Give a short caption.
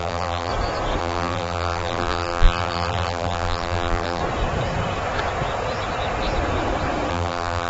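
Open-air field ambience.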